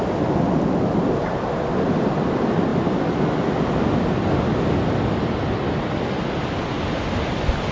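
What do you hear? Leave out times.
Ocean surf breaking and washing in around the shallows, a steady rushing wash, with wind buffeting the microphone.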